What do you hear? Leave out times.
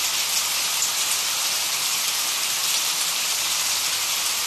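Recorded rain ambience: steady rain falling, an even hiss with faint scattered drop ticks.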